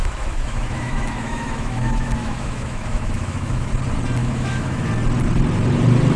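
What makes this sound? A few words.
vehicle engine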